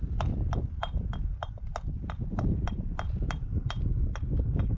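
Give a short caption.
Hammer chipping building stone.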